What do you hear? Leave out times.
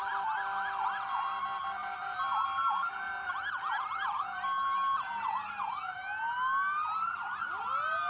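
Several emergency sirens sounding at once from parading fire trucks: fast yelping sweeps and slower rising-and-falling wails overlap throughout, with a few steady held tones mixed in.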